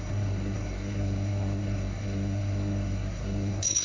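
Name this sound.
bench grinder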